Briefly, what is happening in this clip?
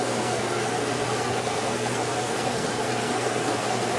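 Mini rice mill machinery running steadily: a constant mechanical hum and rushing noise from the mill's motors and blowers, with no change in pace.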